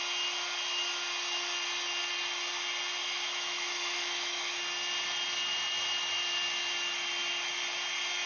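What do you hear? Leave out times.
Hot air gun switched on.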